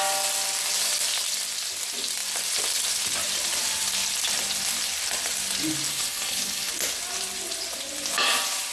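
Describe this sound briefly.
Chopped garlic and chilli sizzling in hot oil in a metal wok, with a metal ladle clicking and scraping against the pan.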